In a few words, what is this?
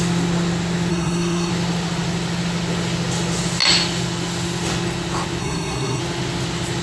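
spoon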